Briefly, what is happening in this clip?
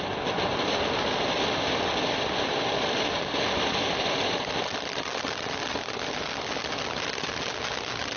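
Kin Gin Duet ground fountain firework spraying gold and silver sparks: a steady hissing rush flecked with small crackles.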